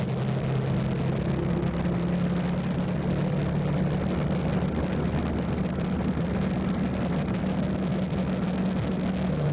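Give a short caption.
Harley-Davidson Night Rod Special's 1250 cc Revolution V-twin running under way, its note shifting now and then with the throttle, with wind rushing over the microphone.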